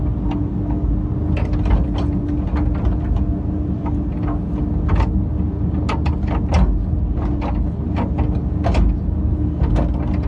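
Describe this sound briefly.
Kobelco excavator's diesel engine running steadily under working load, heard from inside the cab, with frequent irregular clanks and knocks from the bucket and thumb as it digs into dirt around a stump.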